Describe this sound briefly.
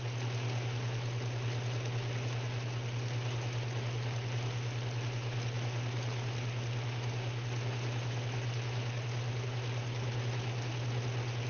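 Restored 1978 Maytag LA806 top-load washer running its cycle: a steady low motor hum under a broad hiss.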